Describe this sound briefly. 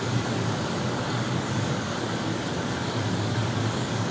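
Steady road and wind noise of a moving car heard from inside the cabin, an even rushing hiss that holds level throughout.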